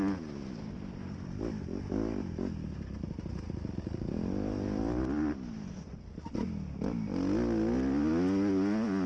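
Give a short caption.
Honda CRF250R's single-cylinder four-stroke engine, heard from on the bike, revving up and backing off again and again as the rider accelerates and rolls off the throttle.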